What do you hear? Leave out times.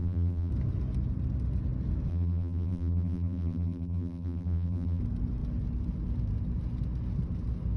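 Steady low drone of a car's engine and tyres on the road, heard from inside the cabin while driving at highway speed.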